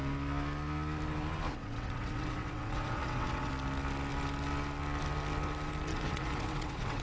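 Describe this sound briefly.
TVS Ronin 225's single-cylinder engine at full throttle on a top-speed run.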